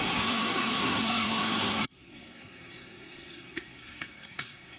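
A steady engine drone with a held hum, which cuts off suddenly about two seconds in. Then, much quieter, light regular footsteps on a paved path, a little over two a second.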